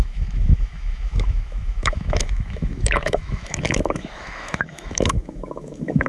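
Water sloshing and gurgling around an action camera at the surface, then heard underwater as the snorkeler dives: irregular crackles and clicks over a low rumble of moving water.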